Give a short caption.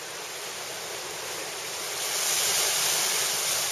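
Water rushing and foaming past the stern of a fast-moving sailboat, with a following sea breaking behind it and wind on the microphone.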